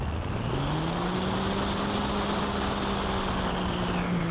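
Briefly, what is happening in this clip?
Electric motor and propeller of a ParkZone T-28 RC plane, heard from a camera on its wing, droning with wind rushing over the microphone.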